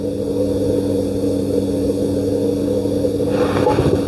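Electric potter's wheel spinning, its motor giving a steady low hum. A couple of small clicks come near the end.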